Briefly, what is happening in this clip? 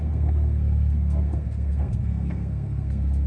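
Boat engine idling: a steady low hum, with a few faint ticks over it.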